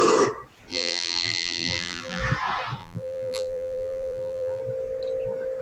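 A person drawing breath hard through the mouth, twice: a short breath, then a longer one that tails off. This is the breathing-in after tasting wine that is used to feel the burn of its alcohol. A faint steady tone hums underneath.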